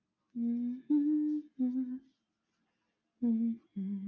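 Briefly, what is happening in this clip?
A woman humming with her mouth closed, in three short phrases of two or three held notes each, with silent gaps between them.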